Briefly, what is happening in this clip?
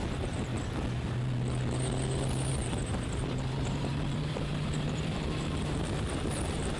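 Motorcycle engine heard from on board under way.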